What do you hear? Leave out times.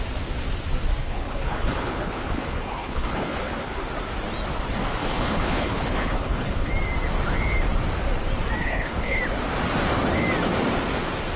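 Small waves breaking and washing up a sandy beach.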